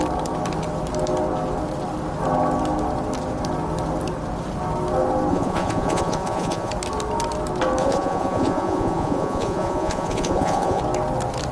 Berlin Bürknerstr., backyard window - icy rain and churchbells
temperatures around zero, ice rain starting, christmas church bells
Berlin, Germany, 24 December 2010, ~15:00